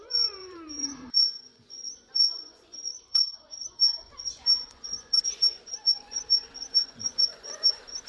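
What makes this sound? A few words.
toy wheels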